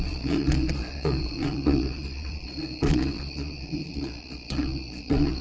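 Crickets chirping in a steady high drone, over a series of knocks and thumps from a man pulling himself up on metal playground monkey bars; the sharpest knock comes about two and a half seconds in.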